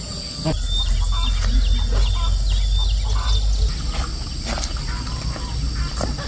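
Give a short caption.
Chickens clucking.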